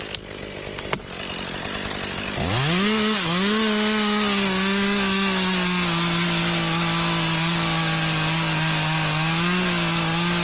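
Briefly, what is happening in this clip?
Two-stroke chainsaw cutting wood.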